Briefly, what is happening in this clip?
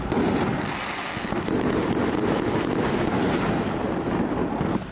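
A 500-gram consumer fireworks cake firing its 2-inch shells: repeated sharp bangs of shells bursting.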